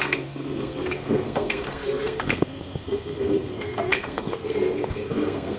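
Crickets chirring in a steady, unbroken high-pitched trill, with a few faint clicks.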